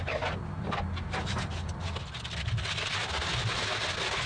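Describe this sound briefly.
Aluminium foil being crumpled and peeled off heat-bent elm guitar binding strips.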